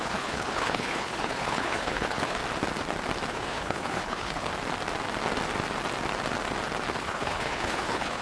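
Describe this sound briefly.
Light rain falling on a clear plastic umbrella canopy.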